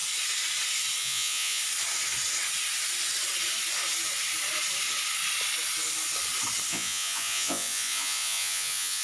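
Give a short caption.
A steady engine hum with low droning tones.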